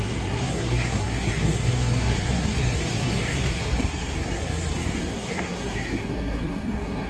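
Outdoor yard ambience: a low vehicle engine rumble that fades out about three seconds in, with a few short bird chirps scattered through.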